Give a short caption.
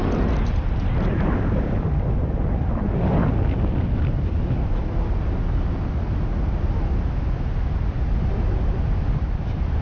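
Wind buffeting the microphone of a camera on a paraglider in flight: a steady low rumble.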